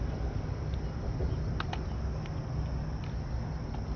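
A cleaver cutting spring onion on a plastic cutting board, a few sharp taps with two close together about two seconds in. Under it, a steady high insect trill and a steady low rumble.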